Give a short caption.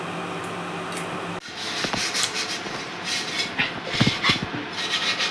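Hands scrubbing and rubbing the outside of a steel cooking pot in irregular strokes.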